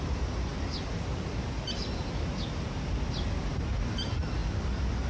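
Juvenile common moorhens peeping: faint, thin, high calls, short notes sliding downward, scattered about once a second over a low background rumble.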